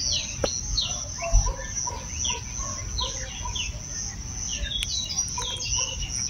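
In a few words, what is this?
birds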